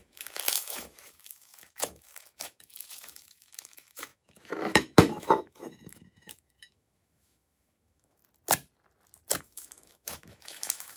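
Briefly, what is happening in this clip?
Hands squeezing, stretching and pressing glossy slime mixed with foam beads, giving irregular sticky crackles and pops.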